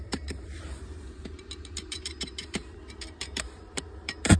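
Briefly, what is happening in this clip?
Stick-welding electrode tapped and scratched against the steel rod and angle of a grounding loop to strike the arc: a run of sharp, irregular clicks that come faster.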